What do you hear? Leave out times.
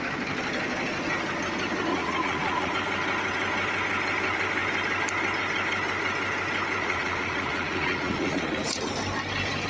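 Mertz 3250 floater's engine idling steadily.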